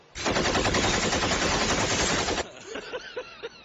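A loud, rapid string of bangs, like automatic gunfire, lasting a little over two seconds and stopping suddenly. It is followed by a run of short vocal sounds.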